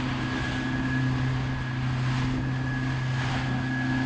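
Motorboat engine running steadily at cruising speed, a constant drone with a thin high whine above it, under the rush of wind and water as the hull moves through the sea.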